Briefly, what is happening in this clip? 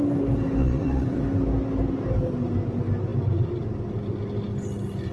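Semi-truck diesel engine heard from inside the cab as the rig rolls slowly.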